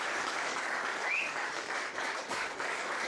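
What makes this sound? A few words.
applause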